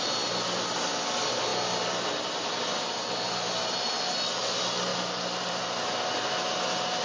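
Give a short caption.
Table saw running steadily.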